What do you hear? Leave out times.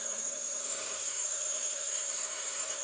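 Align T-Rex 500 electric RC helicopter spooling up.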